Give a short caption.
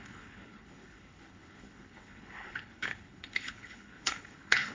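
Plastic food-storage containers being handled on a stone countertop, their lids pressed and snapped on.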